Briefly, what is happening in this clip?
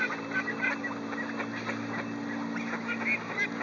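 Waterfowl on the pond calling: many short, repeated calls, over a steady low hum.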